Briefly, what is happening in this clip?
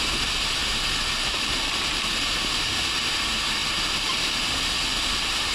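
Steady background hiss of outdoor ambience.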